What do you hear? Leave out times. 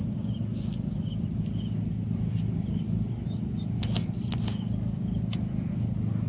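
Insects trilling in one steady, high-pitched tone, with a low steady hum underneath.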